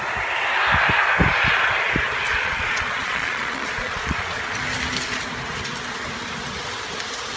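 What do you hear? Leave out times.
A honeybee swarm buzzing around its cluster in a tree as the branches are disturbed.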